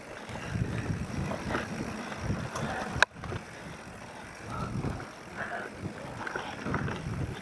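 Mountain bike rolling over a bumpy dirt trail: uneven tyre rumble and bike rattle with wind buffeting the microphone, and one sharp click about halfway through.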